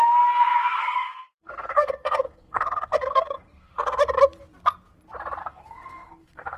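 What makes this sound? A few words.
fur seal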